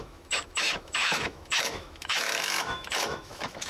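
Milwaukee FUEL cordless ratchet running in about ten short stop-start bursts, each with a brief high motor whine and ratcheting, as it snugs down the bolts of a GM truck door hinge-pin kit.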